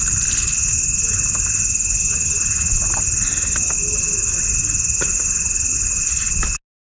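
Crickets trilling steadily in a continuous high chorus, with a few faint clicks; the sound cuts off abruptly near the end.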